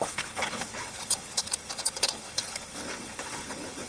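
Light, irregular metallic clicks and taps of washers and nuts being handled and fitted onto the intake manifold studs of a VAZ 8-valve engine, with a sharper click at the start.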